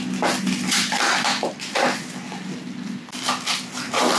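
Plastic plant pot crackling and soil rustling as a potted plant is squeezed and worked out of the pot, in a series of short crackles with a louder burst near the end.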